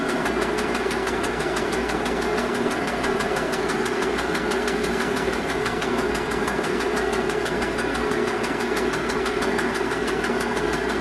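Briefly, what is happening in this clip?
Film projector running: a steady mechanical whir with a fast, even clatter from the film transport.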